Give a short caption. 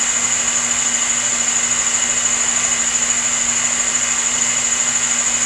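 Steady background hiss with a constant low hum and an unbroken high-pitched whine; nothing starts or stops.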